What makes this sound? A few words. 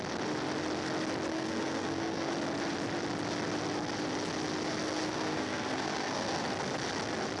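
motorcycle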